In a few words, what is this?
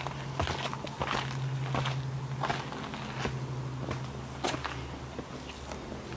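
footsteps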